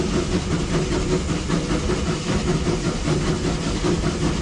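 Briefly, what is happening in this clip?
Inside the cab of Virginia & Truckee No. 29, a 1916 Baldwin steam locomotive, under way: a steady, loud rumble of the running locomotive and its wheels on the rails, with no break.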